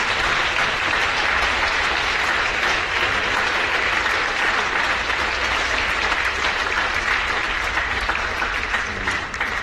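Audience applauding: dense, steady clapping that dies down near the end.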